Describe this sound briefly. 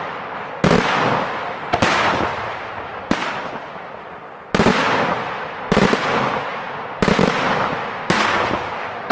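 Daytime fireworks.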